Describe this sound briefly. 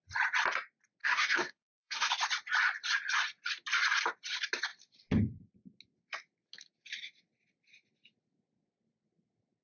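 Paper and cardstock being handled: patterned paper mats rustling and sliding in irregular bursts.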